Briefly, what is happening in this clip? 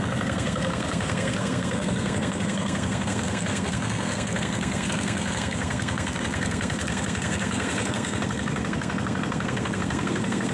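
A two-wheel hand tractor's single-cylinder diesel engine runs steadily with a rapid, even beat as it drags a leveling plank through a flooded rice paddy.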